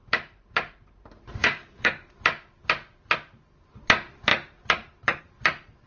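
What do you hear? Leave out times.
A knife slicing peeled bananas on a wooden cutting board.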